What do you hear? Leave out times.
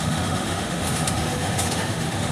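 Cozzoli FPS2 automatic ampoule filler and flame sealer running under power: a steady motor hum with several held tones, and light mechanical clicks at irregular intervals.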